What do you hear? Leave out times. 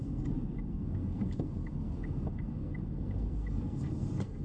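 Car running on town streets, heard from inside the cabin: a steady low engine and road rumble.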